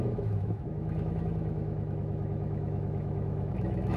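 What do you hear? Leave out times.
Dodge Ram 1500's 5.7-litre HEMI V8 cranking briefly, catching loudly and settling into a steady idle, with no muffler or tailpipe: the exhaust ends under the truck.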